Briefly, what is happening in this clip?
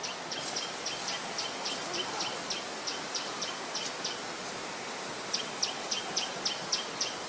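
Outdoor ambience.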